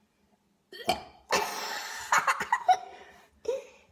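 Young boys laughing in short bursts, starting about a second in, with a long noisy outburst in the middle.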